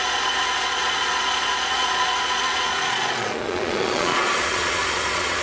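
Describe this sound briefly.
Citizen L20VII CNC Swiss-type lathe running through its program dry, with no coolant, its spindle drives giving a steady whine of several tones.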